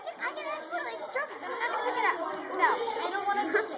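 Several children's voices chattering over one another, with no single clear speaker.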